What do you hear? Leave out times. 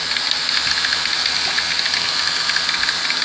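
Two small vibrating motors buzzing steadily.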